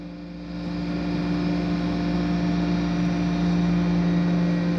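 Hydraulic metal-chip briquetting press running: a steady hum from its pump and motor with a strong low tone, growing louder over the first second or so as the ram presses down into the chips, then holding steady.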